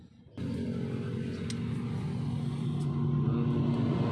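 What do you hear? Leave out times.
Scattered clicks and short chirps.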